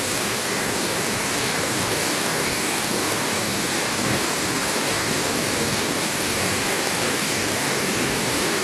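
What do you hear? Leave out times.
Mountain stream rushing over boulders in small cascades: a steady, even roar of white water.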